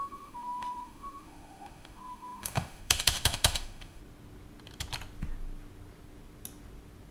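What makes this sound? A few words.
computer mouse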